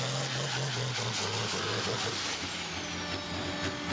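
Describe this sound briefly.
Ford tractor's diesel engine at full load, pulling a weight-transfer sled, running steady and hard at high revs.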